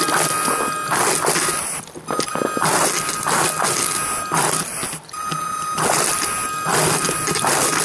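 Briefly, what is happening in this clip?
Underwater dive scooter's motor giving a steady high whine over dense, irregular crackling and clicking.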